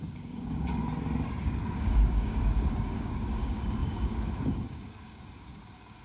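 Heavy diesel engine running steadily with a low rumble that eases off about four and a half seconds in.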